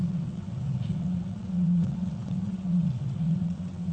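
A faint, low steady hum that swells softly a few times, with no other distinct sound.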